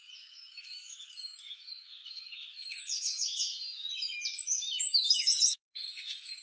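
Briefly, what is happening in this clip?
A chorus of birds singing and chirping, dense with quick trills and short sweeping calls that rise and fall in loudness.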